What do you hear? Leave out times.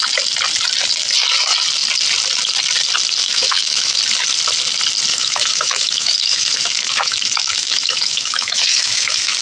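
Fish fillets sizzling and crackling as they fry in hot oil in a camp-stove pan.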